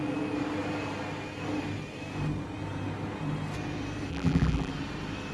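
Front-loading washing machine on its spin cycle with a half load: a steady motor hum and a faint high whine that wavers up and down. About four seconds in there is a short cluster of low thumps, as the drum spins a bit out of balance.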